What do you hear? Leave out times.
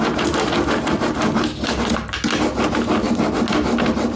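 Small hand applicator tool rubbing a rub-on decor transfer sheet onto a painted furniture panel: rapid, continuous scratchy rubbing strokes, broken by a few short pauses.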